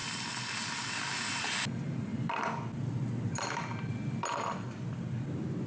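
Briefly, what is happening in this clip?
Bamboo matcha whisk swishing through tea in a ceramic bowl.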